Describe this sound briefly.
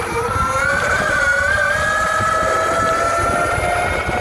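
SYL-08 V3 electric mountainboard riding over rough ground: tyre rumble and wind on the microphone.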